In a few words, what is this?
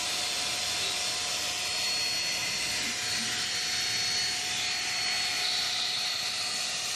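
vacuum cleaner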